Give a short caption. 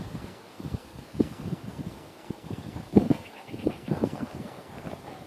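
Hoofbeats of a ridden horse trotting on grass: irregular dull thuds.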